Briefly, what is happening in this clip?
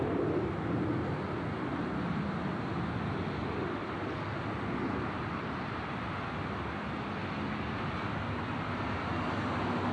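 MD-80 jet airliner on final approach passing low overhead.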